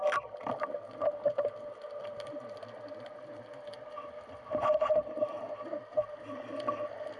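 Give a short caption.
Underwater sound picked up by a diver's camera: a steady hum with a couple of overtones, broken by irregular knocks and rushes from the diver moving in the water.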